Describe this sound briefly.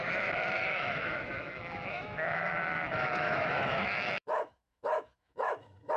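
A flock of sheep bleating, many calls overlapping.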